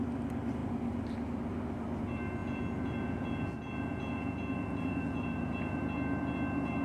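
Approaching diesel freight train led by a GE ES44AC locomotive, a steady dense rumble. About two seconds in, a steady high-pitched tone joins it and holds.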